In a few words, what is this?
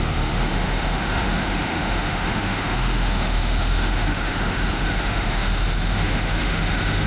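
truck engine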